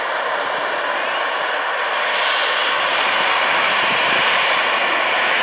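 Airbus A320 jet engines running steadily as the airliner moves on the ground: a continuous rush with a faint whine that grows louder about halfway through and louder again near the end.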